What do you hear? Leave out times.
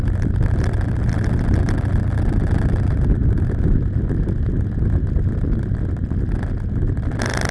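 Motorcycle engine running steadily at cruising speed, with road and wind rush on a bike-mounted camera.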